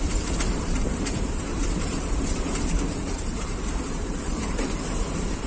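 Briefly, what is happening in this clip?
Inside a moving bus.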